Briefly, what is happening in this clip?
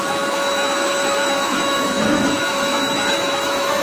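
Canister vacuum cleaner running steadily, its motor whine over the rush of air, while the hose nozzle is worked over a fabric sofa cushion.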